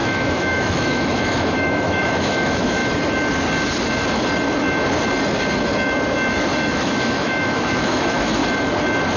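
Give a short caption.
Loaded autorack freight cars rolling past at speed: a steady rumble and clatter of steel wheels on the rails.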